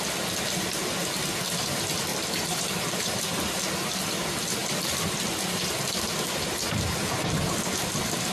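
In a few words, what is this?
water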